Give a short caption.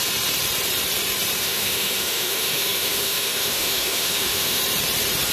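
Corded electric concrete saw running at full speed with its large circular blade cutting into a concrete slab: a steady, even grinding whine with a strong hiss.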